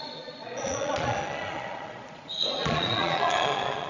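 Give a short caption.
Indoor pickup basketball game in an echoing gym: the ball bouncing on the hardwood floor amid indistinct players' shouts and court noise.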